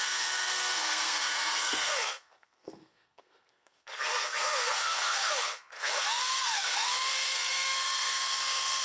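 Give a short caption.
Makita DUC400 36 V (two 18 V batteries) brushless cordless chainsaw: a few quick trigger blips.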